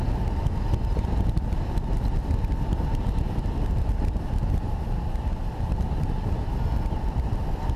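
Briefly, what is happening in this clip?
Wind noise from airflow over a hang glider in flight buffeting the wing-mounted microphone: a loud, steady low rumble, with a faint thin whistle above it.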